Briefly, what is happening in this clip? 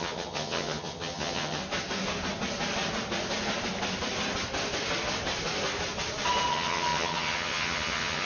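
Darjeeling Himalayan Railway narrow-gauge toy train running.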